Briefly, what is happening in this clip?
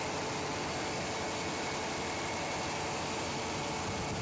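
Ferry boat's engine running steadily under way: a constant droning hum with a few steady tones, over an even rushing noise.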